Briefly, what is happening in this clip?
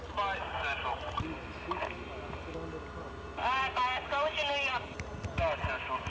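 Indistinct voices of several people talking in the street, heard in a few short stretches over a steady low hum.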